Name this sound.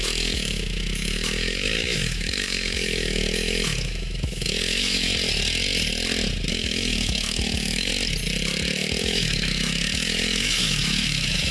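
dirt bike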